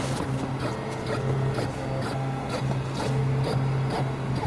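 Stepper motors of a home-built delta 3D printer humming through a series of short moves during its automatic bed-leveling probe run. The tone starts and stops every half second or so, with light clicks scattered through.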